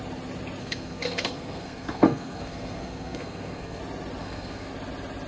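Steady mechanical hum of a motor or fan, with a few light clicks and one sharper knock a little before the middle.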